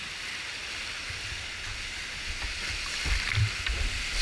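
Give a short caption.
Whitewater rapids rushing around a kayak.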